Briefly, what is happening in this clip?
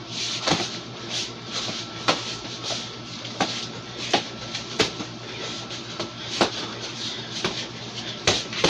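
Boxing gloves smacking during close sparring: irregular sharp hits, sometimes two or three in quick succession.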